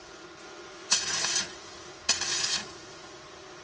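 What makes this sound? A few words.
stick welding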